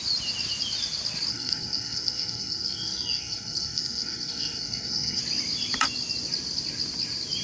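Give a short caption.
Forest ambience: a steady high-pitched drone of insects with scattered short bird chirps.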